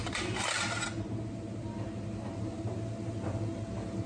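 Small plastic spice containers clattering as they are separated and handled, a short burst of knocks about half a second in, then only a steady low hum.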